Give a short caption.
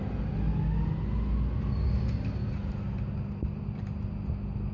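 A steady low rumble with a constant hum, with a few single sharp clicks over it.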